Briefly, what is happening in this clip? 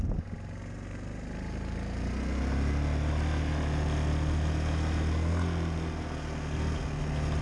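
Yamaha Kodiak ATV's single-cylinder engine running steadily while riding.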